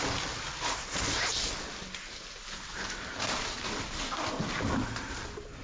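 Rappelling rope and climbing gear scraping and rustling on a descent into a cave pit, with a louder hissing rush of rope about a second in and smaller scrapes after it.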